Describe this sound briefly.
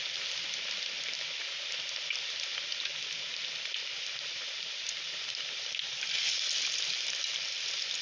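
Onion and cabbage pakoras deep-frying in hot oil: a steady hissing sizzle with scattered crackling pops.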